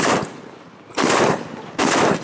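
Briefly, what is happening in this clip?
CHRONOS 268-shot ready-to-shoot fireworks display firing: about ten sharp bangs from shells launching and bursting, at irregular intervals with some in quick pairs, each dying away briefly.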